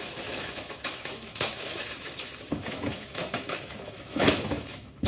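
Plastic crinkling and clicking as a Beyblade launcher and its packaging are handled, with several sharp clicks, the loudest about four seconds in.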